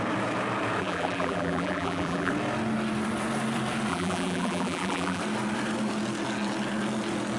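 A field of modified race cars' engines running together at racing speed around a short oval, a steady engine sound with no single car standing out.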